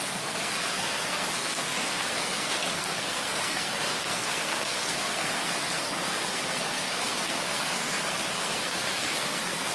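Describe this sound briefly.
Steady rain falling, an even hiss that does not change, with a few faint drop ticks.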